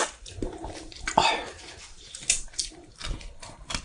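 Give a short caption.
Close-miked chewing of soy-sauce-marinated raw crab (ganjang gejang): a dense run of crisp crunches and cracks as the crab, shell included, is bitten and chewed.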